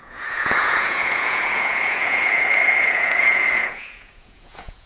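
A long draw on an e-cigarette: a steady hiss with a high, even tone in it as air is pulled through the atomizer, lasting about three and a half seconds before it stops. A short click follows near the end.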